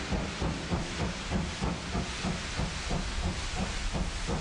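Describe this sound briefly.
DR class 50 two-cylinder 2-10-0 steam locomotive 50 3648 approaching under hard steam, its exhaust beating fast and regularly with dense black smoke from the chimney.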